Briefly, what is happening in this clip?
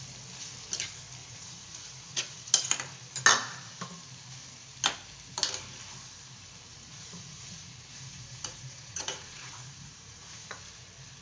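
Chopped bitter gourd, tomato and onion sizzling in oil in a non-stick kadai as a metal spatula stirs them.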